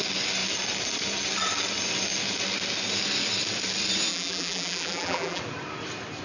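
A steady sizzling crackle that starts sharply, then thins and drops in level about five seconds in.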